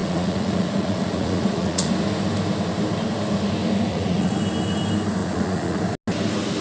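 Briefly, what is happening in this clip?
Steady low kitchen hum of a running motor or burner.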